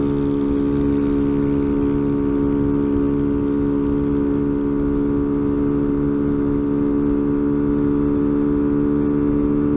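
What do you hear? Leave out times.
A small motorcycle's engine running steadily at highway cruising speed, as heard from the rider's helmet.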